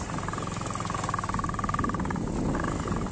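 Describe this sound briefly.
Motorcycle engine running as the bike rides along a dirt track, with steady road and wind noise.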